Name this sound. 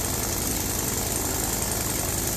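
radial engine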